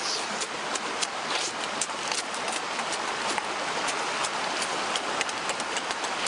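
A rocky stream rushing as a steady hiss, with frequent sharp clicks and smacks of eating grilled fish by hand.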